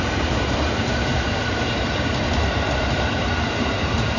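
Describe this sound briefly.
An electric commuter train passing on a nearby track: a continuous loud rumble and rattle of wheels on rails.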